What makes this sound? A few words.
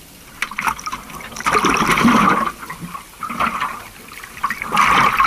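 water bubbles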